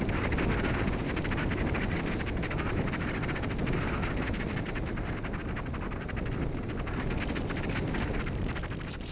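Wind noise from airflow rushing over the onboard camera of a radio-controlled Radian glider in flight: a steady, loud rush with constant fine buffeting.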